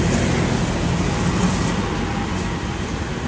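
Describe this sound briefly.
Low, steady engine rumble of road traffic.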